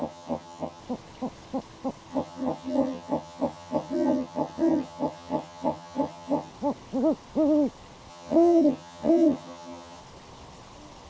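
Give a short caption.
Great horned owls hooting.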